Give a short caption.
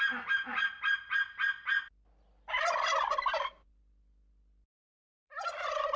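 A sequence of bird calls. First, a few croaks from a common raven.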